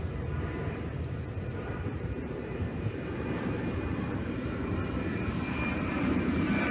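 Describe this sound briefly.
Jet airliner flying past.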